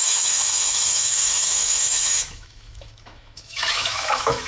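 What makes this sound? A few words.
faucet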